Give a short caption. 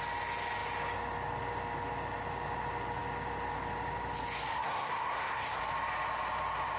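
Electric belt grinders grinding the bevels of a Damascus steel blade: a steady hiss of steel on the abrasive belt over the motor's hum.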